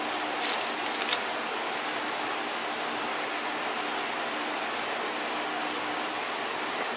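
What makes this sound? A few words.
background noise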